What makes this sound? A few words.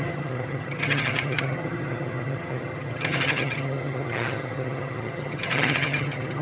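sewing machine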